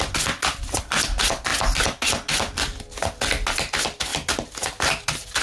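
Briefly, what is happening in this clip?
A deck of oracle cards shuffled by hand.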